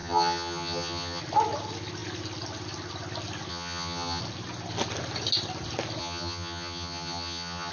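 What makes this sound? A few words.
utensil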